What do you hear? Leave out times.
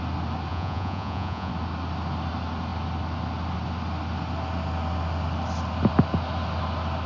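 Front-loading garbage truck's diesel engine running steadily, heard from a distance.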